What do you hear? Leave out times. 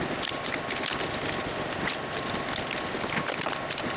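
Blue painter's tape crackling and rustling in irregular clicks as it is laid by hand over a 3D-printed plastic mould and pressed down.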